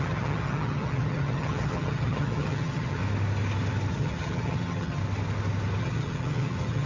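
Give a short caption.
Freight train wagons rolling past, a steady rumble of wheels on rail.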